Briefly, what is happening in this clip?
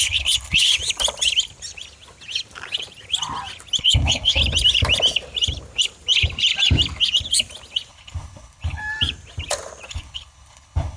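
A group of month-old Muscovy ducklings peeping on and off while they feed, with many quick clicks of bills pecking at a feed trough.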